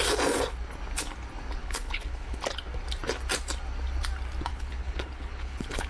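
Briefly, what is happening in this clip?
Close-miked eating of spicy braised carp: wet chewing and lip-smacking clicks, with several short slurps as pieces of fish in sauce are sucked in, over a steady low hum.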